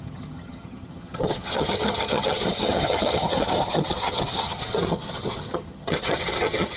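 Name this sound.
scrubbing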